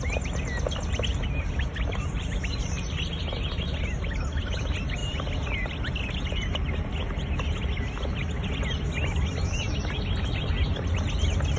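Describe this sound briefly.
A flock of young bobwhite quail peeping and chirping constantly while feeding, many short calls overlapping.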